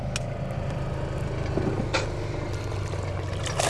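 A steady low hum under a few sharp clicks. Near the end comes a brief splash as a hooked bass thrashes into a landing net at the water's surface.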